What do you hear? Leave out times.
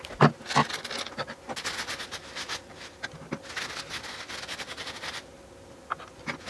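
Small metal parts clicking and clattering as they are handled and set down on a workbench.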